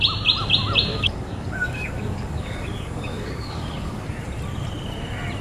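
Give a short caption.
Several birds calling.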